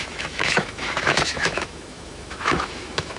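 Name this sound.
playing cards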